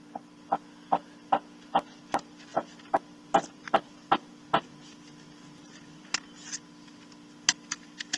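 A run of about a dozen sharp, evenly spaced clicks, a little over two a second, stopping about four and a half seconds in; a few scattered clicks follow near the end. A low steady hum lies underneath.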